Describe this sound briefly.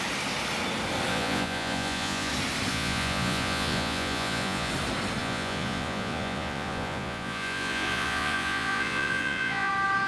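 Dutch ambulance two-tone siren alternating high and low as it passes close.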